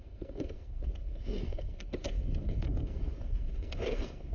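Wind rumbling on the microphone, with several sharp clicks and knocks as an ice-fishing rod and reel and other gear are handled on the ice.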